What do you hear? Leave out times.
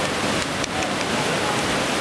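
White water rushing through an artificial slalom course's rapids: a loud, steady rush.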